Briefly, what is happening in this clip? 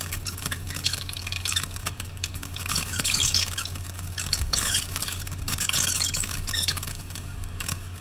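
Sped-up time-lapse audio of subway tile being fitted around a shower window: a rapid, high-pitched jumble of clicks, taps and scrapes from tile, trim and tape being handled, over a steady low hum.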